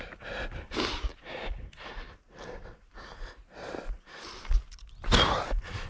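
A runner breathing hard while running, with footfalls, about two breaths or steps a second. There is a louder, heavier breath about five seconds in.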